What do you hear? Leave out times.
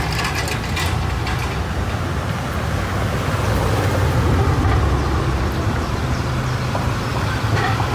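Street traffic: a steady low engine rumble from cars and trucks driving past.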